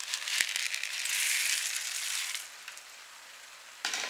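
Black beans tipped out of a plastic colander into a pot of vegetables and tomatoes: a rush of many small clicks as they slide and drop in, lasting about two and a half seconds before it dies away.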